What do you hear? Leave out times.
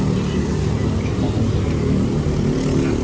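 Low, steady drone of an engine running in the background.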